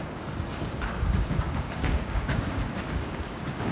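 Hoofbeats of a horse cantering on sand arena footing: repeated dull thuds, roughly two a second.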